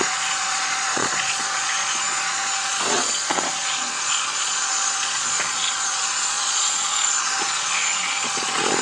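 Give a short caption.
Electric hand mixer running steadily, its beaters churning thick cream in a plastic tub, with a constant high motor whine and scattered clicks and knocks. The cream is being whipped on the way to butter for Herero cooking oil (omaze wozongombe).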